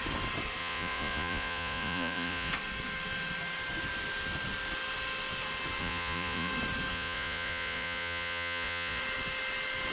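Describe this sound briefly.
Steady hum and whine of running machinery, with several high tones held level over a rushing noise.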